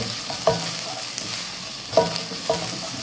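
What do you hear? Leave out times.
Chopped onions, green chillies and garlic frying in hot oil in a nonstick pan, a steady sizzle, while a wooden spatula stirs and scrapes them, with a few sharp knocks of the spatula against the pan.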